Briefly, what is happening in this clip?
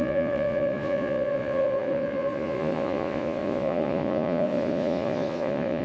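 Double-deck electric trains running past at close range.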